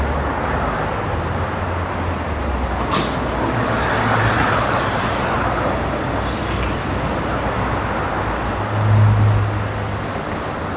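Electric commuter train standing at a station platform: steady running hum and noise, with two short hisses of compressed air a few seconds apart.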